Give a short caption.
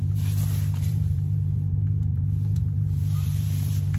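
A 40 Hz test tone played through car subwoofers driven by an NVX XAD15 amplifier: a steady, unbroken bass drone.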